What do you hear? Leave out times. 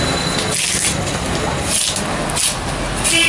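A long machete-type blade chopping down the side of a standing log, splitting off thin wooden slats: a run of sharp, irregular chops and cracks of wood.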